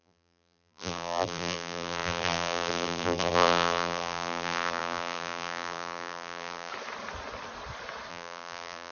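Water gushing out of a split inflatable above-ground pool onto a lawn. The rush starts suddenly about half a second in, peaks around three and a half seconds in, and then slowly eases off as the pool drains.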